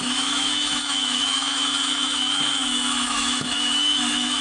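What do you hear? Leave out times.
Small stainless-steel high-speed electric grinder running flat out with a steady high whine and faint irregular ticks, grinding a stone cup to powder.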